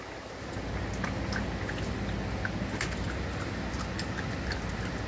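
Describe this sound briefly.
American Eskimo Dog fishing ice cubes out of a bowl of ice water and chewing them: faint scattered clicks and crunches of ice.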